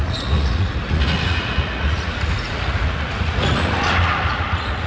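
Ice hockey practice on the rink: skates scraping and carving the ice with irregular knocks of sticks and pucks, over a steady low rumble.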